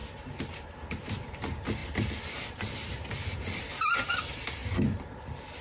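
Rubber fridge door gasket being pressed back into its groove by hand: soft rubbing and light knocks, a short rubber squeak about four seconds in, and a sharp knock about a second later.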